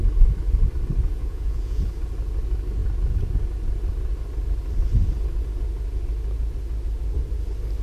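A low, uneven rumble that runs throughout, with small bumps in loudness.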